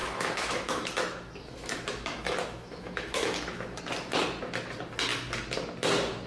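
Metallised anti-static bag crinkling and crackling in irregular bursts as hands grip it and pull its sealed end open.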